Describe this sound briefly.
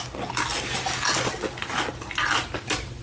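Tortilla chips crunching as they are bitten and chewed, with irregular crisp cracks and clinks of a metal fork.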